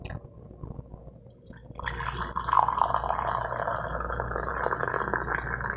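Black coffee poured in a steady stream into a ceramic mug, starting about two seconds in and running on.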